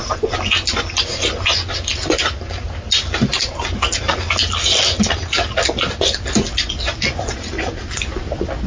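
Close-up eating sounds of two people eating rice and chicken by hand: wet chewing, lip smacks and quick irregular clicks of the mouth, with one sharper click about three seconds in.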